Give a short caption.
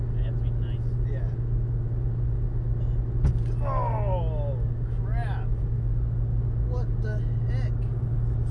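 Steady low drone of a Mitsubishi Lancer Evolution IX cruising at freeway speed, heard from inside the cabin: engine and tyre noise blended into one constant hum.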